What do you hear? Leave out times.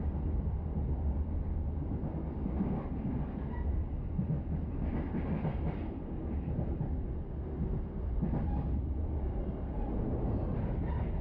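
Passenger train running along the track, heard from on board: a steady rumble of wheels and carriage with occasional sharp clicks and knocks from the rails.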